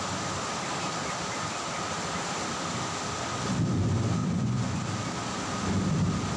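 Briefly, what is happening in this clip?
Heavy, steady rain with low rolling thunder swelling up several times.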